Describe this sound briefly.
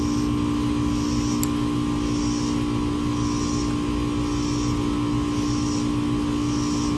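A steady, even hum.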